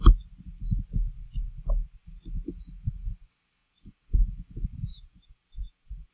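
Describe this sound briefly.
Typing on a computer keyboard: a quick, irregular run of dull key taps, a short pause.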